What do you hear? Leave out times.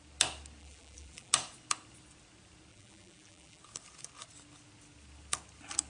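Irregular small metallic clicks and ticks of a hook pick and tension wrench working the pins of an Assa pin-tumbler lock cylinder during single-pin picking, some of them coming in quick little clusters.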